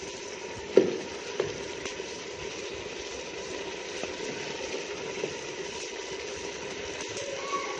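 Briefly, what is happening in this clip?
Chicken and potato curry sizzling and simmering in a steel pot over a wood fire, a steady hiss, with a few sharp clinks of a metal ladle against the pot.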